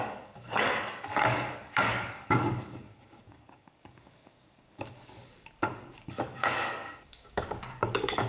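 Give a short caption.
Wooden boards knocking and scraping as they are pushed into pipe clamps for edge-gluing.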